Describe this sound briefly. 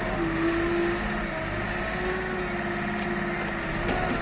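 Komatsu WA40 mini wheel loader's diesel engine running steadily while it works snow.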